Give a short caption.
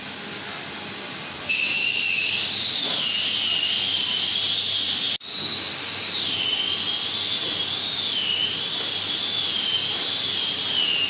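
A machine's loud, high whine, wavering up and down in pitch over a steady mechanical drone.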